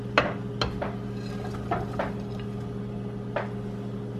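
Broccoli florets being tipped into a nonstick frying pan of onions and red peppers: about half a dozen short, light knocks and clatters against the pan over a steady low hum.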